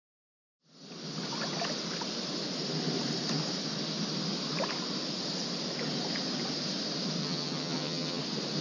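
Silence for about a second, then the steady wash of water from kayak paddling, with faint drips and light ticks from the paddle.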